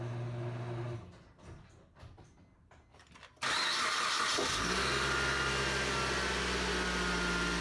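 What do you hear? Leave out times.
Car engine cranked and started.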